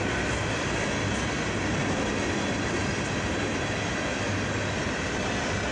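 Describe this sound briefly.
CSX phosphate train's open-top hopper cars rolling past on the rails: steel wheels running steadily, with rapid clicking and clacking over the rail joints.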